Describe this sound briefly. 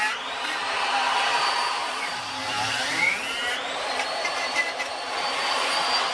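Corded handheld electric grinder with a carving cutter grinding into wood. Its high motor whine dips and climbs back up in pitch again and again as the cutter bites into the wood and lifts off.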